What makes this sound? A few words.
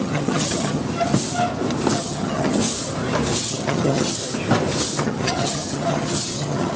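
steam locomotive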